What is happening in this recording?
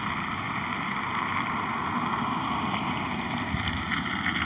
Sound effects > Vehicles
car passing 9
car, drive